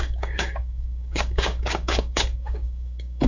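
Tarot cards being shuffled and handled: a quick series of sharp card snaps and taps, about nine in the first two and a half seconds. A woman's voice comes in near the end.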